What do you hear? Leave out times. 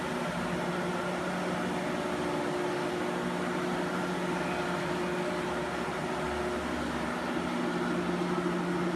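Factory Cat XR40C ride-on scrubber dryer running while it scrubs a wet concrete floor.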